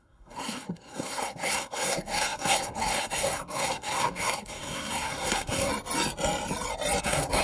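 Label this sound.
blade sharpening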